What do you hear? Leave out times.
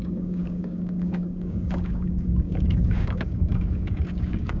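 Outdoor ambience aboard a small fishing boat: wind and water against the hull, with a steady low hum underneath and scattered light knocks and clicks of gear being handled in the boat.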